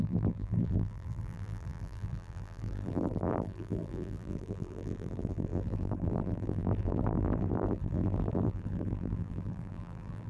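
Wind buffeting the microphone of a camera filming from a moving bicycle: a loud, gusting low rumble with sharp surges, strongest in the first second and again between about seven and nine seconds in.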